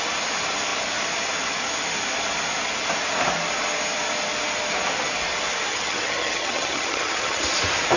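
Vacuum cleaner running with a steady rushing hiss and a faint hum. Near the end a short louder sound comes, then the motor cuts off and winds down.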